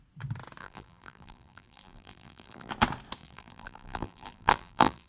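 Fingers prying at a perforated cardboard advent-calendar door, with light scraping and a few sharp cardboard clicks: one about three seconds in and two close together near the end.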